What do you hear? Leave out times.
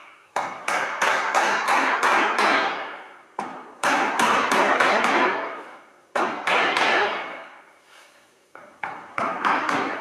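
A hammer tapping a glued wooden end frame down onto the glider base, seating the joints.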